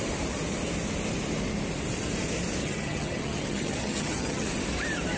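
Rough sea surf: high waves breaking and washing over concrete breakwater blocks, a steady rush of water.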